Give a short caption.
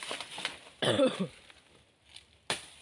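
Dry, dead banana leaves and leaf sheaths crackling and rustling as they are grabbed and pulled off the trunk, with a few sharp cracks.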